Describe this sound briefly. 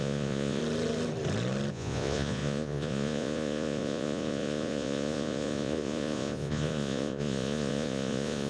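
Demolition derby car's engine revving up and down over and over as it drives and maneuvers, heard up close, with a few sharp knocks along the way.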